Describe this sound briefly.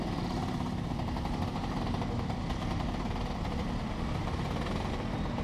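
Two-stroke Vespa scooter engine running steadily under the rider, mixed with the engines of the other motorcycles around it in heavy traffic.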